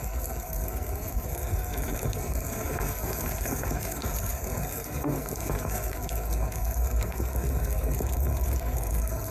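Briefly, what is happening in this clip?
Pot of chicken and vegetable soup bubbling steadily on the stove, with a few sharp clicks.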